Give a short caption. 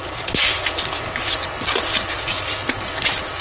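Twigs of a stick figure snapping: four sharp cracks.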